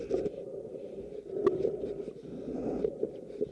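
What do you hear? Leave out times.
Muffled underwater noise picked up by a camera in its waterproof housing: a steady dull rumble of moving water with scattered sharp clicks and knocks against the housing.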